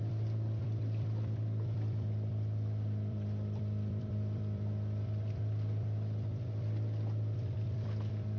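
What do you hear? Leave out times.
A 15-horsepower outboard motor runs steadily at trolling speed with a constant low drone, pushing a small fibreglass boat, over the hiss of water and wind.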